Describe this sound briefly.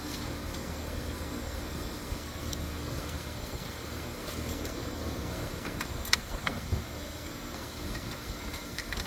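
Steady low hum of rooftop air-conditioning equipment running, over scattered small clicks and clinks of hand tools working wires and terminal screws in an electrical disconnect box.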